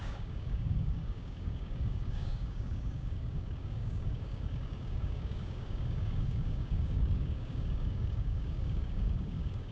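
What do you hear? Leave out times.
Pickup truck engine running as it backs a boat trailer down a launch ramp.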